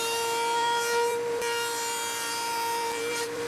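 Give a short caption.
H1763 spindle moulder cutting a board with a combination mitre-joint cutter.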